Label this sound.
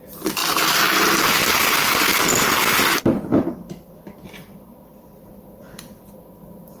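milk frother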